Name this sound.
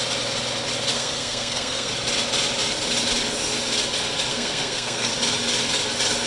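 garage door opener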